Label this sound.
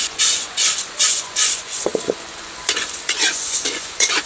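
stirring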